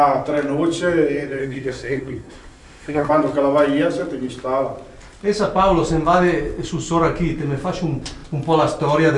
Valdidentro SO, Italia - stable stable
Bormio, Province of Sondrio, Italy, 19 August